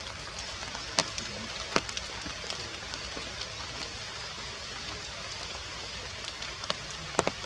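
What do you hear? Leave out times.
Steady rain falling on forest leaves, with scattered sharp drips landing close by at irregular intervals.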